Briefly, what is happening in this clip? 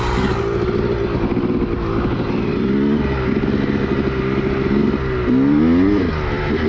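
Two-stroke dirt bike engine running under way, its pitch rising and falling over and over as the throttle is worked.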